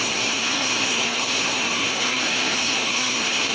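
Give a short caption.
Ninja Professional 1100-watt blender running on its highest speed, puréeing a thick carrot soup into a smooth bisque.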